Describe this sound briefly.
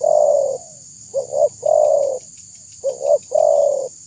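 Spotted dove cooing.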